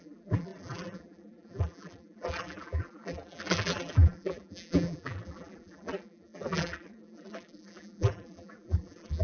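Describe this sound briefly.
Sneakers stomping and grinding a broken pumpkin on a wooden floor: a long, irregular string of thuds as the rind and flesh are crushed underfoot. A few of the impacts are longer and noisier than the rest.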